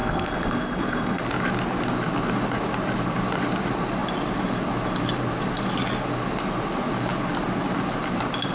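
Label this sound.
spoon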